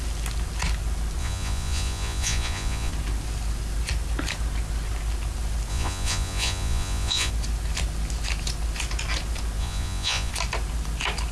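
Fingers squeezing and kneading a flour-filled rubber balloon squeeze toy, giving scattered, irregular faint clicks and taps as fingertips and nails press and slip on the rubber.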